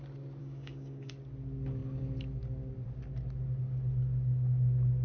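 A steady low hum that grows louder toward the end, with a few faint clicks as a plastic scale-model truck is handled.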